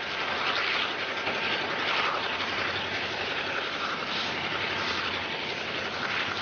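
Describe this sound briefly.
Railroad rotary snowplow running as it cuts through deep snow, its spinning rotor throwing snow out in a plume.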